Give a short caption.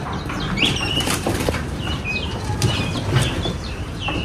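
Caged birds in an aviary chirping again and again, short high calls, while wings flap and flutter, with scattered light knocks among them.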